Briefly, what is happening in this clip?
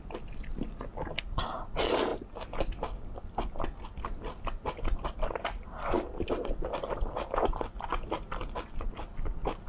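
Close-up mouth sounds of a person eating braised intestines and thick noodles: biting and chewing, a dense stream of small clicks and smacks, with slurping of the noodles.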